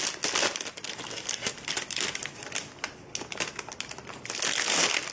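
Clear plastic bag crinkling and rustling as a device is pulled out of it, in irregular crackles with a louder burst about four and a half seconds in.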